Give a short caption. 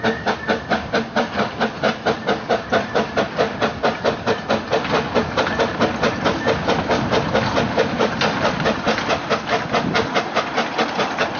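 Narrow-gauge Quarry Hunslet 0-4-0 tank locomotive chuffing steadily, with rapid, regular exhaust beats that grow louder as it approaches.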